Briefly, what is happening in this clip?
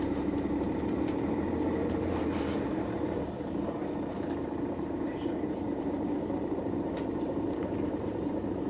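Mercedes-Benz Citaro Facelift city bus engine idling at a stop, a steady hum.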